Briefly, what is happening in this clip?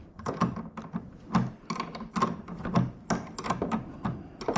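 Irregular small metallic clicks and clinks of a metal RC boat propeller and its prop nut being worked by hand and with a spanner on the boat's drive shaft.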